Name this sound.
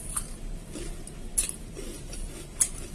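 spoon and bowl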